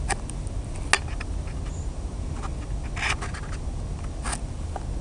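Light scratching and scuffing as a long-haired cat paws and digs at thin snow on patio tiles, with a few sharp clicks, the loudest just over half a second in.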